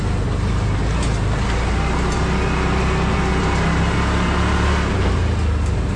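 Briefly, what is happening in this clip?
Side-by-side UTV running along a dirt trail, its engine a loud, steady low drone whose pitch shifts a little as the speed changes.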